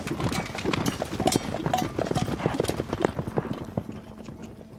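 Hooves of several ridden horses clopping in a dense, irregular patter. The hoofbeats fade away about three and a half seconds in.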